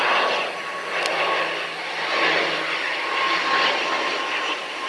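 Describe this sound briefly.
An ATR 72-212A turboprop on landing approach, its two Pratt & Whitney PW127 engines and propellers making a steady rushing drone. Within the drone a thin whine sinks slightly in pitch.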